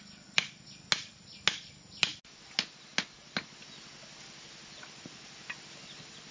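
Hammer driving bamboo stakes into the ground: sharp strikes about two a second, eight in all, stopping about three and a half seconds in. A steady low hum runs underneath.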